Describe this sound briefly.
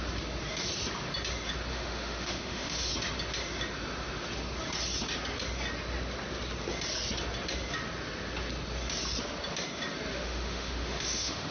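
High-speed cotton bud making machine running.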